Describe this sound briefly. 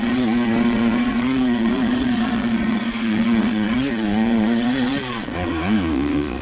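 KTM 300 EXC TPI two-stroke enduro motorcycle engine being ridden.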